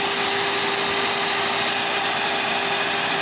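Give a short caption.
Zoomlion 4LZ-4.0B combine harvester running steadily while its unloading auger discharges threshed paddy through the spout.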